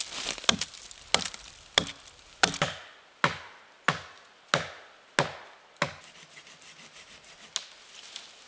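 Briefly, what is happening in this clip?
An axe chopping into the trunk of a small standing tree.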